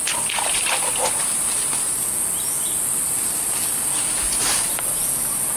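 Steady high-pitched insect drone with scattered soft rustles and clicks in the first second or so. A man's loud yell breaks in at the very end, as the drone cuts off.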